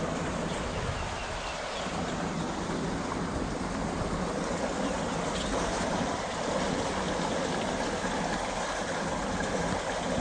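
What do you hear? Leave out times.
Water rushing steadily through a concrete irrigation ditch.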